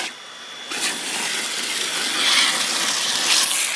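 Water jetting under pump pressure from a garden hose into a full bucket, churning and splashing, with a Goulds Irrigator GT07 centrifugal pump running. The flow drops off briefly about half a second in, then runs steady again with a couple of louder surges.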